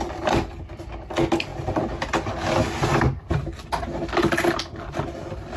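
A few sharp clicks and taps from handling a cardboard-and-plastic Pokémon collection box, with a brief rustle near the middle.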